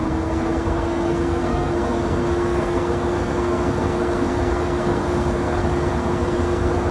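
Loud kitchen exhaust fan running steadily: a constant motor hum holding one pitch over an even rush of air.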